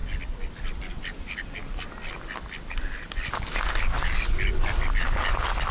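Ducks quacking in quick runs of short calls, louder from a little past the middle, over a low steady rumble.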